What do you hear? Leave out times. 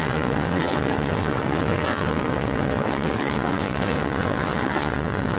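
Passenger train running, heard from an open coach doorway: a steady rumble with the wheels clacking irregularly over rail joints.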